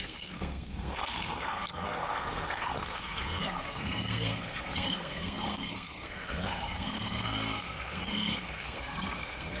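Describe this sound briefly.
Water from a hose running and splashing into the tip of an elephant's trunk and onto the wet concrete floor as the elephant drinks from the stream.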